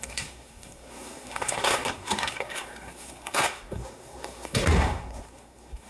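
A few scattered knocks and clicks of things being handled off-camera, with a cluster about one and a half seconds in and the loudest thump about four and a half seconds in.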